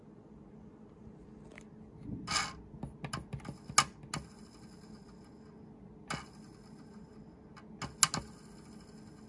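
Light plastic clicks and taps from a Lego toy plane being handled, a finger knocking at its propeller and parts: a cluster of irregular clicks in the first half, one about two-thirds of the way in, and two sharp ones near the end, over a faint steady hum.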